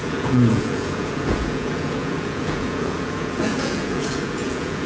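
Steady background noise of a small restaurant dining room, with one sharp click at the start and a short low sound about half a second in.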